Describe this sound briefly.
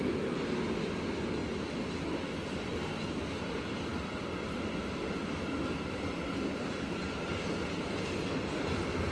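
A long freight train of flat wagons, some carrying tank containers, passing at speed. Its wheels make a continuous loud rumble and clatter on the rails that swells and eases as the wagons go by, with a faint high wheel whine over it.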